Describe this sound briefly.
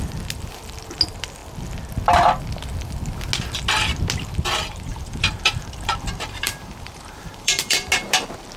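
Scattered clinks and knocks of cooking pots and utensils being handled on a camp table.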